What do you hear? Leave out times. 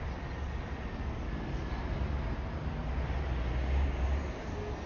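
Songbirds singing, a run of quick trilled phrases with short pauses between them.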